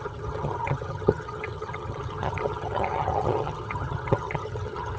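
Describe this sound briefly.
Steady water trickling and bubbling in an aquarium.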